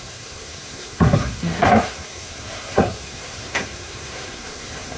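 A handful of metal clunks and knocks from the X-axis ball screw, ball nut and table being handled and set onto the saddle of a PM-25 milling machine. They fall between about one and four seconds in, two of them close together near the middle.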